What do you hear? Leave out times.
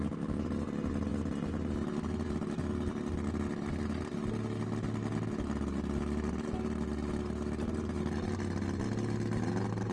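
1983 Mercury Classic 50 hp two-stroke outboard running out of the water at a fast idle.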